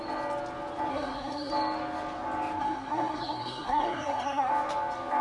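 Church bells ringing, struck again every second or two, their tones hanging on between strokes.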